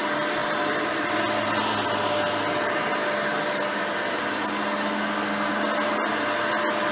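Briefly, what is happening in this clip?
Hoover Elite 350 upright vacuum, with a 5-amp motor and a seven-blade fan, running steadily on carpet: a constant motor-and-fan whine.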